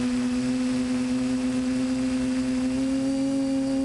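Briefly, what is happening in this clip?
Quadcopter drone's motors and propellers whining steadily.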